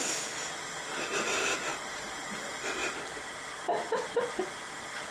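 A young girl's voice: a few short, high vocal sounds about three and a half seconds in and one more near the end, over a faint steady hiss.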